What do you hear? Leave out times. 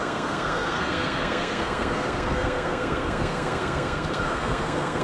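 Emergency vehicle sirens wailing, slowly rising and falling in pitch, from first responders arriving. A steady rush of background noise runs underneath.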